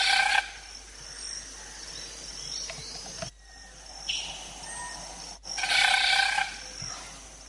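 African broadbill's display sound, a pitched buzzy burst under a second long, heard twice: at the start and again about five and a half seconds in. Behind it runs a steady high drone of forest insects.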